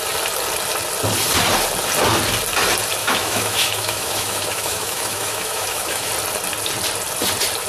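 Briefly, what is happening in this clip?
Masala sizzling as it fries in a steel pot, a steady hiss.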